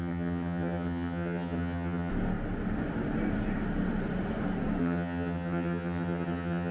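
R160 subway car pulling out of a station: a steady rumble of wheels on rail and car running, with a sharp knock at the start and another about one and a half seconds in. From about five seconds in, a high electric traction-motor whine slides down and then holds steady as the train gathers speed.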